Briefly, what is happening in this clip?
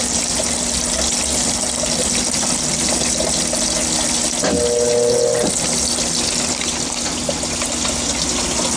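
Consul CWL16AB 16 kg top-load washing machine filling.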